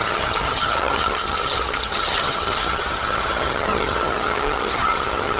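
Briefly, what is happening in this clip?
Hitachi Zaxis 330LC hydraulic excavator's diesel engine and hydraulics working under load, with a steady whine. A few crashes of soil and rock dropping into a dump truck's steel bed.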